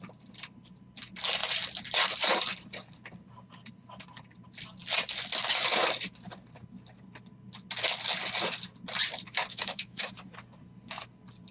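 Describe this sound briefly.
Foil Topps trading-card pack wrappers being torn open and crinkled by hand, pack after pack.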